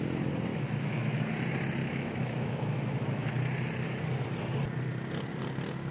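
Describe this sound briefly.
ATV (quad bike) engines running steadily as the quads drive along, a continuous engine hum.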